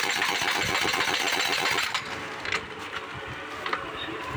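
Air impact wrench rapidly hammering on a truck wheel nut, tightening it, for about two seconds, then stopping.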